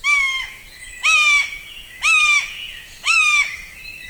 Sound effects > Animals
Unidentified bird XY - 250418-14h10ish Gergueil
Subject : A bird in the "Combe du moulin". Date YMD : 2025 04 18 14h10 Location : Gergueil France. Hardware : Zoom H5 stock XY capsule. Weather : Processing : Trimmed and Normalized in Audacity.
Bird, chrip, H5, nature, unidentified, XY, Zoom